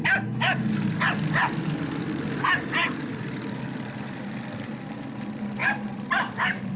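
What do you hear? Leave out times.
A small dog barking in quick bouts of several barks at a time, with short pauses between bouts, over the steady low hum of a 1/6 scale radio-control Tiger tank running.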